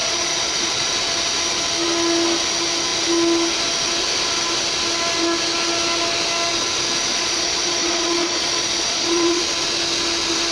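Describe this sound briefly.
Mini CNC router's spindle running steadily with a high whine as a 4 mm ball-nose bit rough-mills a wood relief panel, with a lower hum that keeps breaking in and out as the machine moves.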